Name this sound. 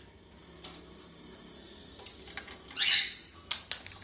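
budgerigar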